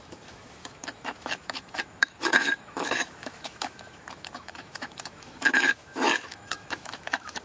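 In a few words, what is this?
spoon stirring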